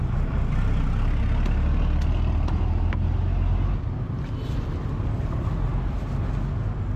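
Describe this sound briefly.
Street traffic.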